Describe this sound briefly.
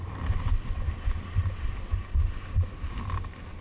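Steady wind rushing over a GoPro HD2 camera in paraglider flight.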